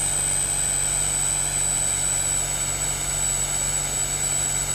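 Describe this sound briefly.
Steady electrical hiss and hum with a constant high-pitched whine, unchanging throughout, with no distinct calls or clicks.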